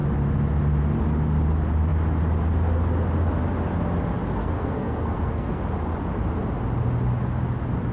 Hamilton Park, Allentown, PA, USA - South Muhlenberg Street
Here you can hear the constant traffic that passes through Hamilton Street, however, you can still hear the Muhlenberg Bell toll even at this distance from the bell tower.